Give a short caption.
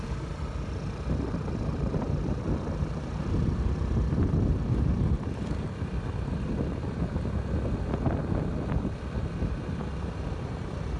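Engine and road noise of a vehicle driving slowly through town traffic, with motorcycles and cars close by; the level swells and eases as they pass.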